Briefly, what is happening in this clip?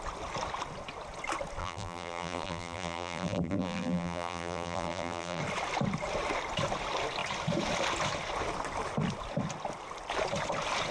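River water rushing and slapping against the bow of a moving canoe on fast, choppy current, with irregular splashes and hull slaps.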